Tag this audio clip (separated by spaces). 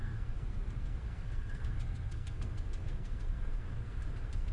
Field-Recording Wind Nature